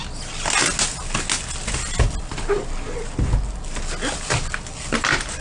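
A Bowman trading-card hobby box being handled and opened: cardboard rustling and tearing, with scattered knocks and a sharp snap about five seconds in.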